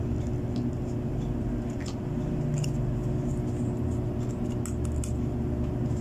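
Small pink plastic toy pieces handled by fingers: a scattering of faint clicks and taps, with two sharper clicks close together a little past the middle, over a faint steady hum.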